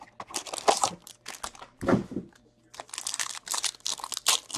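Hockey card pack being torn open, its foil wrapper crinkling in irregular bursts that grow dense near the end, after packs are pulled from a cardboard hobby box. A duller knock comes about one and a half seconds in.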